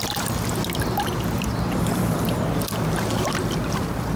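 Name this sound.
water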